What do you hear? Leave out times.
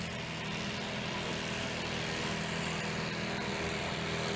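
Farm tractor engine on a blue Ford tractor running steadily under heavy load as it drags a weight-transfer sled in a tractor pull.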